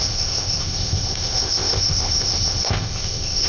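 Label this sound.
cricket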